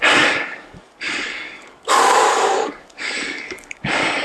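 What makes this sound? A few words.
breathing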